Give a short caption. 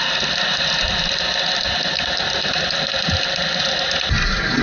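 Underwater ambience heard through a submerged camera: a steady hiss full of fine crackling clicks.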